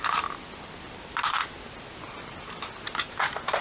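Small metal charms clicking and clattering against a clear plastic compartment organizer as they are picked through by hand: a few short clatters near the start, about one and a half seconds in, and a quick run of clicks near the end.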